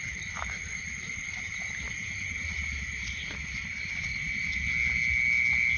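A steady, high-pitched night chorus of small animals, one unbroken chirring tone that grows louder about four and a half seconds in, over the low scuffing of someone walking on a grassy bank.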